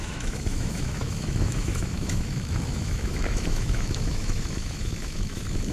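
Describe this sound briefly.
Wind buffeting the microphone and tyres rolling over dirt and dry leaves as a mountain bike descends singletrack, with scattered clicks and knocks from the bike over the rough trail.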